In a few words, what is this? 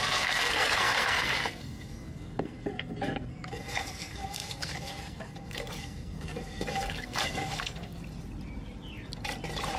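water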